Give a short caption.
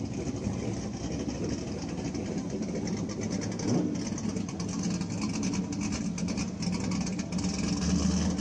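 Boosted small-block drag car engine revving and accelerating hard, with a high whine that climbs in pitch, holds.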